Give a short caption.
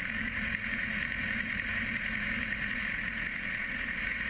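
Sport motorcycle engine idling steadily with no revving, heard from a camera mounted on the bike's fairing.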